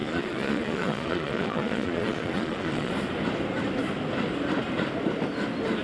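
Steam-hauled train of passenger coaches passing close by, a steady rumble of the coach wheels running over the rails.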